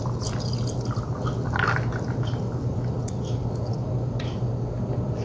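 Liquid poured from a plastic bottle into a plastic cup with ice: faint trickling and dripping with small ticks.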